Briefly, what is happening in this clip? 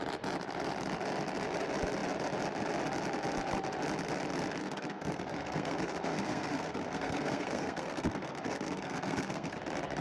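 Large stadium crowd of football supporters cheering and chanting, a loud, steady mass of crowd noise with no break.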